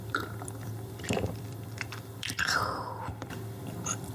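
Close-miked mouth sounds of a shot of rice wine being drunk: a few sharp gulping clicks, then a breathy exhale falling in pitch about two seconds in.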